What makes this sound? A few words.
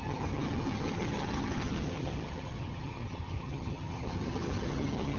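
passenger train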